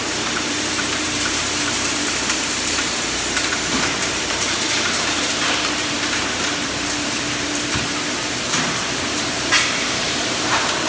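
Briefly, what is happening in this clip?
Wood finger-jointing line running.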